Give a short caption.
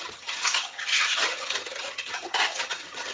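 Long latex modelling balloon being twisted into bubbles and locks, the inflated rubber rubbing and crackling against the hands in quick irregular strokes.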